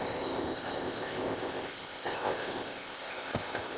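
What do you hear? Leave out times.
JetCat P80 SE model jet turbine starting up from a wet start, lighting with a rush of burning kerosene from the tailpipe.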